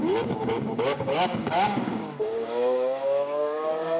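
A sports car engine revved hard in several quick blips with sharp cracks from the exhaust. It is then held in one long, steady rise in pitch that cuts off abruptly near the end.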